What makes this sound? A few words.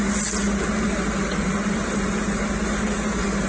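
honeybees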